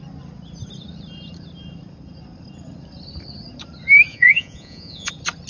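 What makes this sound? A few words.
animal squeak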